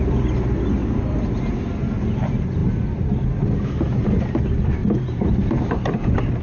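Inside a moving car's cabin: steady low engine and road rumble. About halfway through comes a run of irregular knocks and clicks lasting a few seconds.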